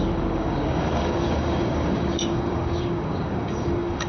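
Steady room hum with a faint steady tone underneath. A single light click about halfway through, and faint small clicks near the end, from hands working with bowls and dishes.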